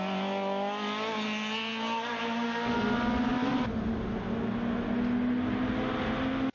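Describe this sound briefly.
Engines of small racing touring cars running hard uphill, revving high. The pitch dips several times as they shift gear and lift for the bends, and rises again as they accelerate, with one car passing and the next coming up behind it.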